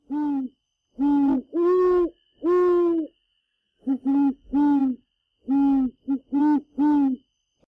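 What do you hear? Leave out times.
Owl-style hooting: loud, pitched 'hoo' calls in short phrases of two to four, some clipped and some drawn out, repeating with brief pauses between phrases. A faint steady high tone runs beneath.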